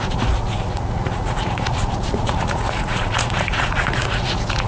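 Wet shaving-soap lather being rubbed onto the face with the fingers and palms, giving many faint, irregular wet clicks and crackles. A steady low hum runs underneath.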